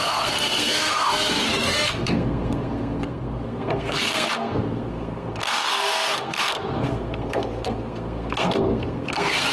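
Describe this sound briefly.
Cordless drill turning a 19/64-inch high-speed steel bit through a rusted broken steel stud, enlarging the pilot hole to drill the stud out. It runs in spurts with short stops.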